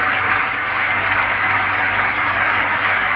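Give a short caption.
Workshop vacuum running steadily, an even noise with a low hum underneath.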